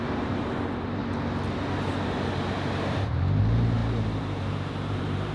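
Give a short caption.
A car on the move: steady road and engine noise.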